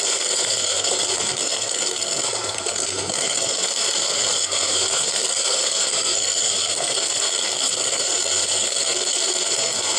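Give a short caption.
Fireworks display heard as a loud, continuous rushing noise with no separate bangs, as from a dense barrage overloading the microphone.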